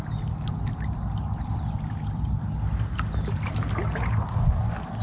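Kayak paddling: water trickling and dripping off the paddle blade with small splashes and ticks, over a steady low rumble.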